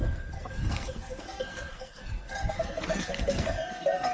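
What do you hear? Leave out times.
Bells on a herd of goats clinking and ringing continuously as the animals move and graze.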